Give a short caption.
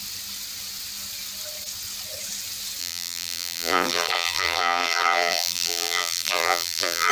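Tomatoes, shallots and green chillies frying gently in oil in a kadai on a low flame, with a faint steady sizzle.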